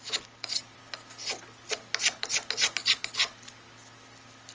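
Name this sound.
hand plane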